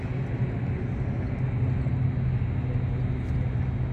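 A vehicle engine idling, a steady low hum, under a constant outdoor noise.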